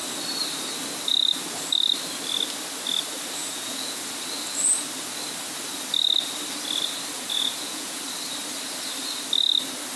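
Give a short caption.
Insects chirping in a mountain forest.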